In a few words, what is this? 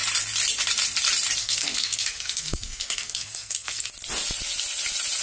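frying food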